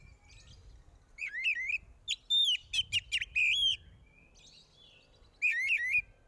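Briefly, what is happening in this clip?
Oriental magpie-robin (kacer) singing loudly.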